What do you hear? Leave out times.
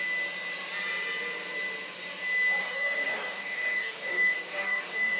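Walkera QR Spacewalker micro octocopter in flight: its eight tiny 0720 motors and propellers whine steadily, the pitch and loudness wavering up and down as the throttle and direction change.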